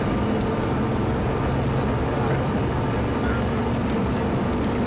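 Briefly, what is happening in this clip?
Jet airliner engines running at takeoff power during the takeoff roll, heard from inside the passenger cabin: a loud, steady noise with a steady hum underneath.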